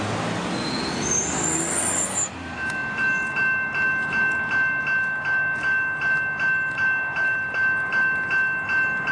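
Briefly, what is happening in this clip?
A passing vehicle and road noise.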